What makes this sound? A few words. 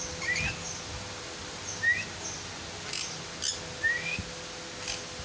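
parrot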